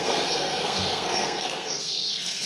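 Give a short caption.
A heat gun blowing steadily.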